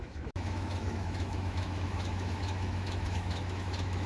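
An engine running steadily with a low hum and a light regular ticking about three times a second. The sound breaks off suddenly for an instant about half a second in.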